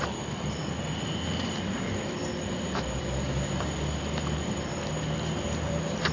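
Crickets chirring in a steady high tone over a low vehicle idle rumble, with a few faint clicks.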